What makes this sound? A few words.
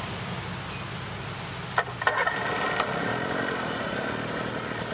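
outboard motor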